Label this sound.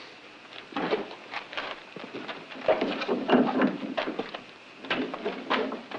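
knocks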